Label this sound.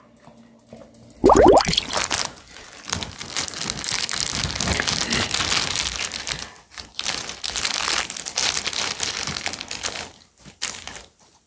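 tearing kimchi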